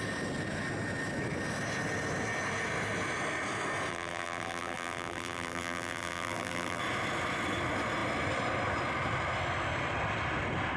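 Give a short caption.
Boeing 737-700's CFM56-7B turbofan engines spooling up to takeoff power.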